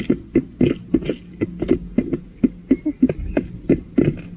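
A hen pecking feed from a plastic feeder tray: a quick, uneven run of sharp taps, about four a second, that thins out near the end.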